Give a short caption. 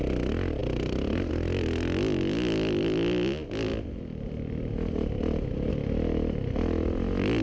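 450cc four-stroke motocross bike ridden hard, heard from the rider's helmet camera: the engine revs up and down with the throttle.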